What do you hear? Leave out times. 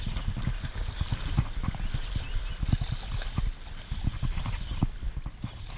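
Close-up handling noise of an ultralight spinning reel being cranked while fighting a hooked fish: a dense, irregular run of clicks and knocks over a low rumble.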